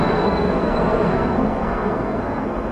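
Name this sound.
jet airliner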